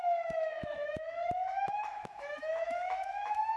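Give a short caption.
Ambulance siren wailing.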